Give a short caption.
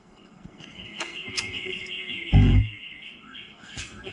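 Scattered light metallic clicks and taps from the camshaft and crankshaft gears in an open VW air-cooled engine case half being turned and handled by hand.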